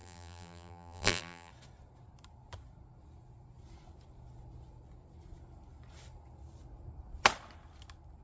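Council Tools splitting axe striking the end of a standing firewood round: two loud, sharp chops about six seconds apart, then a lighter knock near the end.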